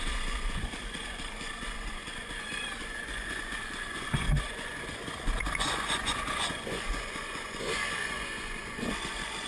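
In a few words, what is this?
dirt bike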